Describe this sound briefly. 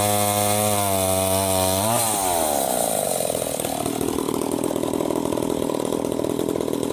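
McCulloch MAC 10-10 two-stroke chainsaw cutting through logs at high revs, its pitch sagging under load in each cut and rising again.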